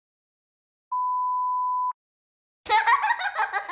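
A steady, high beep tone lasting about a second, then, after a short gap, a loud burst of high-pitched pulsing laughter near the end.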